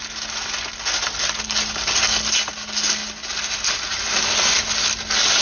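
Tissue paper rustling and crinkling as hands unseal and unfold it, getting louder and busier near the end.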